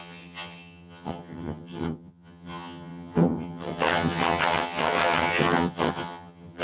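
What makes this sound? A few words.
clatter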